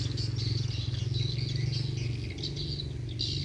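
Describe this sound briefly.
Swiftlets twittering: clusters of rapid high chirps that come and go, over a steady low hum.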